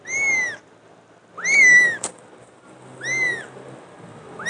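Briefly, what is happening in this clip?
Kitten mewing.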